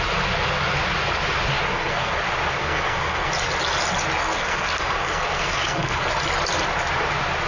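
Sprite poured over raw chicken pieces in a plastic bowl, trickling and fizzing for about three and a half seconds, starting around three seconds in, over a steady background hiss.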